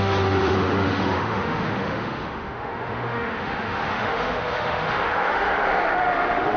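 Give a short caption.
Camouflaged Mercedes-Benz GLE Coupe prototype's engine accelerating past hard, its pitch climbing through the revs, heard in several passes that each break off suddenly at a cut.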